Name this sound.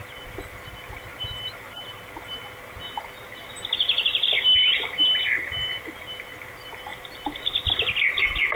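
songbird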